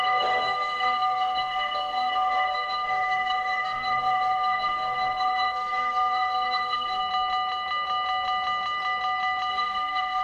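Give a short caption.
Dutch level crossing's warning bell ringing in a rapid, even, continuous pulse while the red lights flash and the half-barriers come down.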